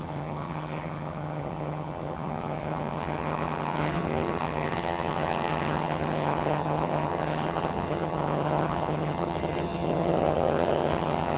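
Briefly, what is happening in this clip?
Four-cylinder mini stock race cars running at racing speed on the oval, several engines at once rising and falling in pitch through the turns.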